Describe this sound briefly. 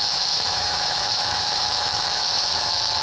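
Rotax 582 two-stroke engine of a Chinook ultralight running steadily at cruise power, heard from a wing-strut camera under a steady hiss of wind with a thin, steady whine on top.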